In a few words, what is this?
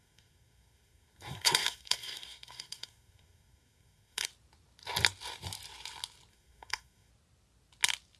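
plastic bag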